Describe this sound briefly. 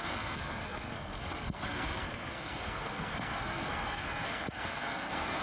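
Small waves washing up on a sandy beach.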